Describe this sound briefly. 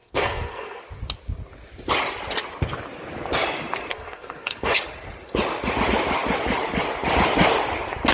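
Tisas 1911A1 Service .45 ACP pistol firing at steel plate targets.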